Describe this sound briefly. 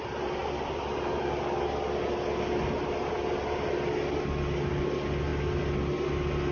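Small motorboat's engine running steadily under way, a constant hum over the rush of wind and water.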